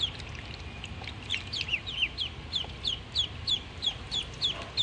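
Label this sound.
duckling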